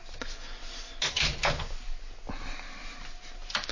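A wooden medicine cabinet door being shut: a cluster of knocks and clicks a little over a second in, then a single knock and a pair of lighter clicks near the end.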